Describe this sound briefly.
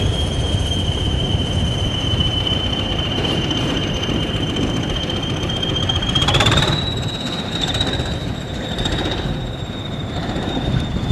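English Electric Class 20 diesel locomotive working under power.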